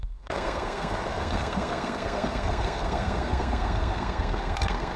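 Steady rush of a flowing creek, cutting in abruptly about half a second in after a near-quiet start, with two brief clicks about four and a half seconds in.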